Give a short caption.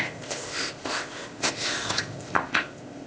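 Kitchen knife slicing a raw carrot into thin slices on a wooden cutting board: irregular cuts, each a short crunch with the blade meeting the board.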